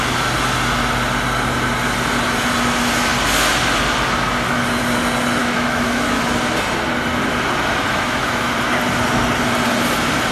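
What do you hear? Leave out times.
Truck assembly hall noise: a steady low machinery hum over a wash of background noise, broken by three short hisses and a quick pair of clicks.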